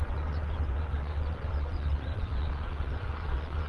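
Wind buffeting the microphone in a gusting low rumble, with birds chirping faintly and the distant noise of an Airbus A321 jet airliner on the runway underneath.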